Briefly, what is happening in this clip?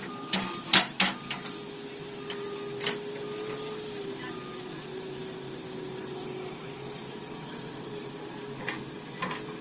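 New Holland B95C backhoe loader's diesel engine running steadily under a hydraulic whine that shifts in pitch as the boom and bucket are worked. Sharp metal clanks from the backhoe come in a string.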